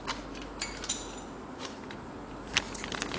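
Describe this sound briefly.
Sharp metallic clicks and clinks as an air-conditioning compressor pulley and its bolt are handled, a few of them ringing briefly.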